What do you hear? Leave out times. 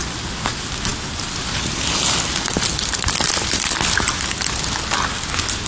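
Rustling, crinkling and small cracks as gloved hands part wet moss, twigs and leaf litter on a forest floor and pick funnel chanterelles.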